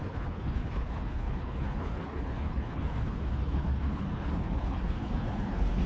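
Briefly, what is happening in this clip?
Busy avenue traffic: a steady rumble of cars and other motor vehicles driving past.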